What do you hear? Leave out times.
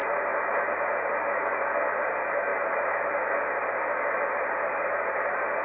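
Steady hiss of open-channel static from a software-defined radio receiver on the VHF aircraft band, with no transmission heard as it is tuned down from channel to channel. The hiss is narrow, with no treble above about 2.5 kHz.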